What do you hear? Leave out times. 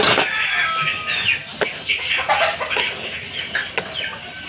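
Chickens clucking repeatedly.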